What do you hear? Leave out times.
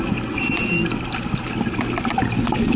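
Underwater sound in a swimming pool: scuba divers' regulators and exhaled air bubbles gurgling, with scattered sharp clicks and knocks.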